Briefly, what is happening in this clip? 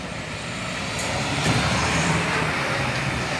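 A motorcycle approaching and passing close by.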